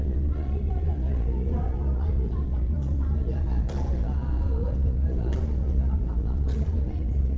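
Badminton play in a gym hall: a loud steady low hum with voices from around the hall, and a few sharp racket strikes on a shuttlecock about three and a half, five and a half and six and a half seconds in.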